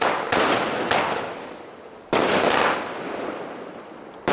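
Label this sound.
fireworks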